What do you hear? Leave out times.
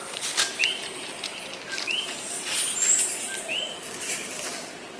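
Footsteps crunching and crackling on dry fallen bamboo leaves.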